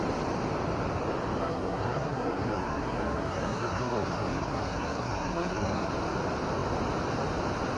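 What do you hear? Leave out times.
Steady, unbroken rush of flowing river water.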